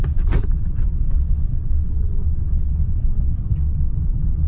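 Steady low road and engine rumble of a car driving at road speed, heard inside the cabin. A brief tap or knock sounds once, under half a second in.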